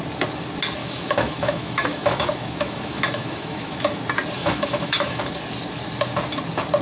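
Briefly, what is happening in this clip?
Sliced onions sizzling in oil in a nonstick pot, stirred with a utensil that scrapes and clicks against the pot.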